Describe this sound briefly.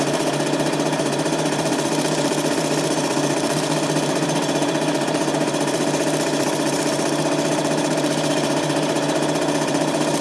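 Super 8 film projector running steadily, its motor and film transport making an even mechanical whirr with several steady tones, picked up in the room by a camcorder microphone.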